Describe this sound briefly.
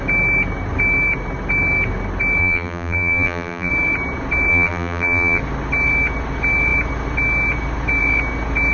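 A truck reversing.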